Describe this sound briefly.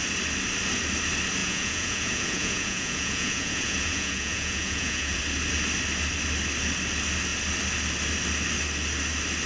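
A car driving steadily at highway speed: constant road and wind noise with a low rumble underneath.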